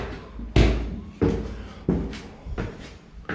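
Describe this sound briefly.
Footsteps on a hard floor, about ten steps at a steady walking pace, each step echoing.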